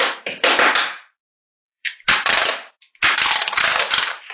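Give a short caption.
Small magnetic balls snapping together and clattering against each other as rows of them are joined and stacked. The sound comes as a string of bursts, each a sharp snap trailing into a rattle.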